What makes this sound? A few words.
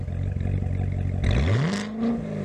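car engine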